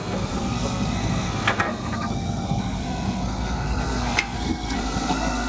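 Caterpillar 312D excavator's diesel engine running with a steady low rumble, with a few faint knocks over it.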